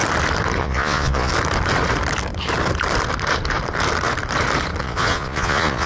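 Crinkly plastic snack bag rustling and crackling as a hand rummages inside it for a snack.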